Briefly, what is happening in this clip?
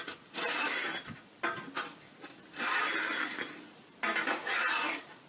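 Screed beam dragged in short back-and-forth strokes across the screed bars, scraping and leveling bedding sand that is chunky from the cold.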